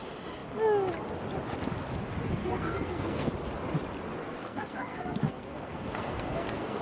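Sea water lapping and sloshing around a camera held at the waterline, a steady wash of small waves. A few short voice calls sound over it, the clearest about half a second in.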